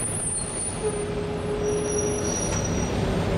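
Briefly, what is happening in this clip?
Diesel engine of a Union Pacific GP38N locomotive running steadily as the engine and its tank cars move slowly along the track.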